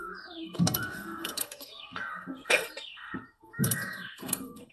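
A bird calling over and over, a short falling whistle about once a second. Sharp metallic clicks come in between, the loudest a little under three seconds in, as an Allen key works the fork leg's axle pinch bolts, along with a couple of low thuds.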